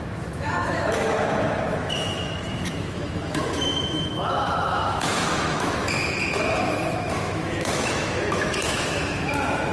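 Badminton rackets hitting a shuttlecock in a doubles rally, with sharp cracks about four and a half and seven and a half seconds in and lighter hits between them. Short high squeaks of court shoes on the floor are mixed in, all ringing in a large hall.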